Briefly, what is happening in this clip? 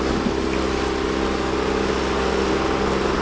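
An 8 hp high-thrust outboard motor running steadily under way, pushing the boat at about 4.5 knots, over a steady hiss.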